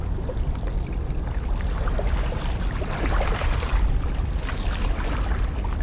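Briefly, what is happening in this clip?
Steady low rumble of wind buffeting the microphone by open water, with a faint wash of water and a few light ticks.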